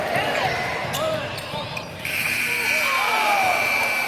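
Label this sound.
scoreboard horn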